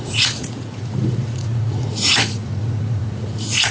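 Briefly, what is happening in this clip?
Hair-cutting shears snipping through thick straight hair.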